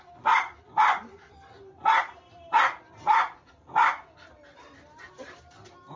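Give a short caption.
Dogs barking up at a cat perched out of reach.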